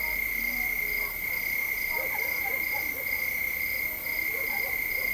Ruelle des Artisans, CILAOS Réunion - 20190120 2300
Paysage sonore nocturne au clair de lune.
ZoomH4N
20 January 2019, 23:00